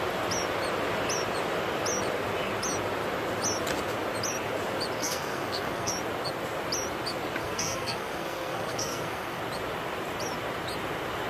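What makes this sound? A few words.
nestling bird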